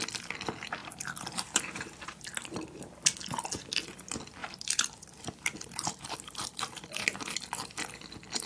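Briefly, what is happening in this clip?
Close-miked chewing of soy-sauce-marinated raw salmon with rice: a steady run of wet mouth clicks and squishes. The marinade has drawn water out of the salmon, leaving it firm and springy to chew.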